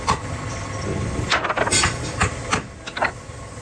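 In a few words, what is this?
hammer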